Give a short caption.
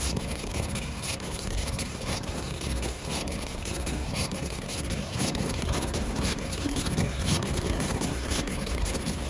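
60 W fiber laser beam cutting through 0.15 mm stainless steel sheet: a dense, irregular crackling hiss made of many sharp ticks, running steadily as the beam traces the part.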